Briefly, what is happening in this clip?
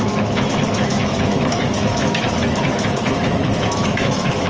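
Dog treadmill running steadily, its belt and rollers making a continuous mechanical hum with a rapid rhythmic clatter as a dog trots on the belt.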